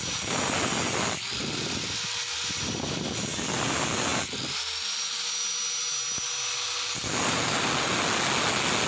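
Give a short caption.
Handheld angle grinder cutting a hole in a sliding window screen frame for its screen roller. It is switched on again and again in short runs, each start a rising whine that levels off, over the grinding noise of the disc on the frame.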